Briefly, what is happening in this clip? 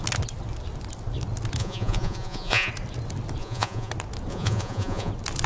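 Wood fire burning: dense, irregular crackling with sharp snaps and pops over a low steady rumble.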